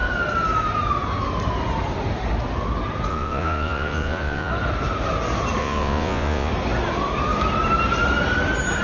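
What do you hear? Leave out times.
Emergency vehicle siren in wail mode.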